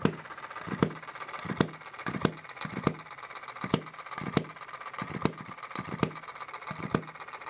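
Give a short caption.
Quarter-scale single-cylinder hit-and-miss engine (Philip Duclos design, 1-inch bore and stroke, spark-ignited, on Coleman lantern fuel) running unloaded.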